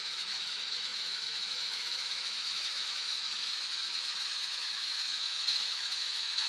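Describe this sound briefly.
Steady rushing noise without any clear rhythm or pitch.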